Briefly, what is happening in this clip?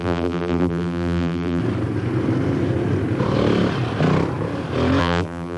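Engines of small off-road trail motorcycles revving as they are ridden over rough ground, the pitch rising and falling with the throttle.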